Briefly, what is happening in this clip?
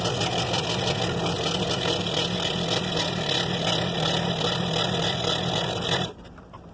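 Scroll saw running with a spiral blade, cutting through the wall of a cherry wood bowl in a steady fast chatter.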